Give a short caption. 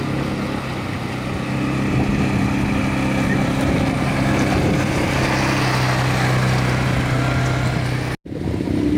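ATV (quad bike) engine running as it drives through a shallow rocky river, over the rush and splash of the water.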